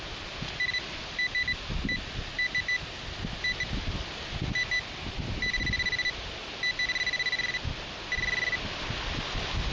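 Handheld pinpointer, a Garrett Pro-Pointer, probing a dug hole in the soil: short beeps of a single high tone in ones, twos and threes, running together into three longer steady buzzes in the second half as the tip comes close to a buried metal target. Low rumbles of wind on the microphone underneath.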